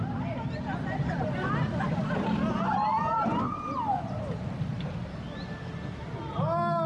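Steel roller coaster train running along its track with a steady low rumble, riders' shouts rising and falling about two and a half to three and a half seconds in. A person's voice comes in near the end.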